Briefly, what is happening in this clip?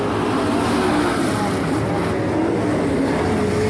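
A pack of street stock race cars running at speed on a dirt oval, engines loud and continuous with their pitch wavering up and down as the cars work through the turns.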